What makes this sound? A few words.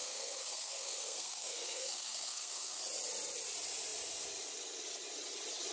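water spray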